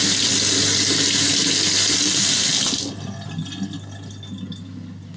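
Kitchen faucet running, with water splashing over a blue natural whetstone held under the stream. The water is shut off about three seconds in, and a few faint clicks follow.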